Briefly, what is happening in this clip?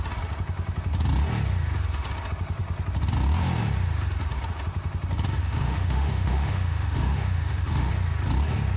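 Honda CBR250R's single-cylinder engine running through its stock exhaust, heard close to the muffler. It idles steadily.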